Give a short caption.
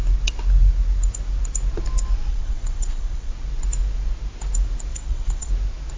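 Computer mouse clicking, many quick sharp clicks at irregular intervals, over a steady low hum.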